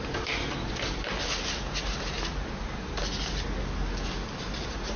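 Folded paper airplane made of printer paper being handled in the fingers: faint, scattered paper rustles and crackles, with one sharper crackle about half a second in.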